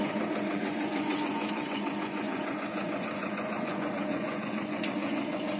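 An engine running steadily with a fast, even pulse, under load as it draws a cultivator between rows of young crop plants.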